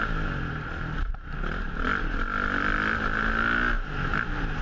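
Kawasaki KX450 motocross bike's engine, heard from a helmet camera, revving under throttle as the bike rides the track: a short dip about a second in, then the pitch climbs steadily before falling back near the end.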